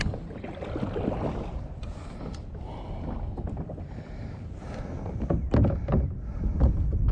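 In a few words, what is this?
kayak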